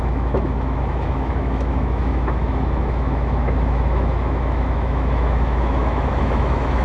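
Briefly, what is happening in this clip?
Diesel boat engines droning steadily.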